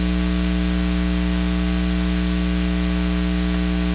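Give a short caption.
Steady electrical mains hum with a faint hiss and no other sound: the empty soundtrack of a silent film transfer.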